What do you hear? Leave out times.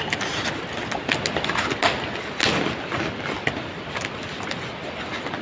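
Scattered sharp clicks and knocks of objects being handled.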